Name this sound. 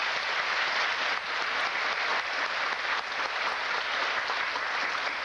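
applause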